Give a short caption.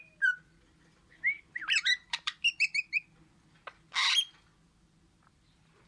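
Crimson rosella (Pennant's parakeet) singing.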